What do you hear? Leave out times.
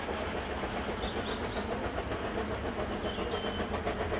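Steam tank locomotive hauling a train as it approaches, its working and wheels on the rails growing steadily louder. Birds chirp briefly a few times in the background.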